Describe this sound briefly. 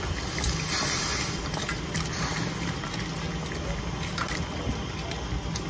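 Kitchen faucet running into a stainless-steel colander as raw shrimp are rinsed by hand.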